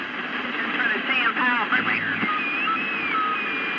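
CB radio receiving skip between transmissions: steady hiss and static, with a weak, garbled distant voice about a second in and thin, wavering whistle tones in the second half.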